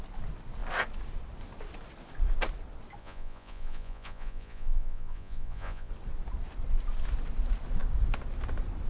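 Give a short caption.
New crab line being coiled by hand.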